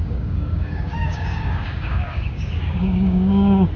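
Farm animals calling in the background, ending in one long, steady pitched call near the end that stops suddenly.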